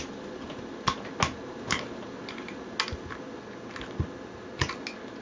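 About ten light, irregularly spaced clicks and taps of a small screwdriver working on the shell of an airsoft gas grenade.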